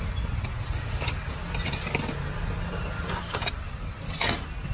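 Small hand trowel scraping and scooping gritty, sandy soil: a handful of short scrapes and clicks, over a steady low rumble.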